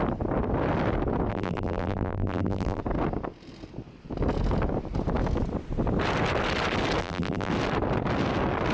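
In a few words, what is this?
wind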